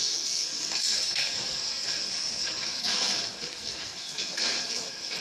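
A sow in a steel farrowing crate working at the nipple drinker, with sharp metal clanks from the drinker and crate bars: four knocks, the loudest about three seconds in, ringing briefly. A steady high hiss runs underneath.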